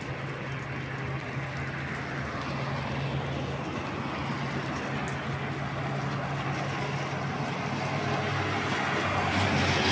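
Road traffic: a motor vehicle's engine running steadily, growing louder as traffic passes, with one short horn toot near the end.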